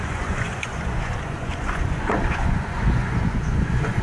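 Low rumble of wind buffeting a handheld phone's microphone as it is carried, with two faint clicks.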